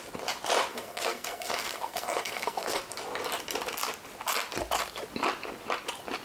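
A person chewing a mouthful of french fries, with many irregular crunches.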